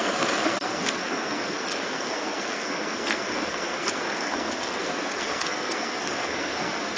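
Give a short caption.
Shallow river rushing steadily over rapids and stones.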